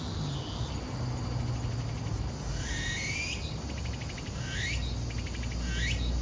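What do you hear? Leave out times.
Insects calling in woodland.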